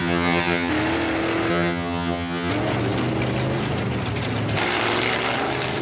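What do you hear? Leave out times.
Lifted mud-bog trucks' engines revving as they drive through a mud pit, the engine pitch rising and falling again and again as the drivers work the throttle.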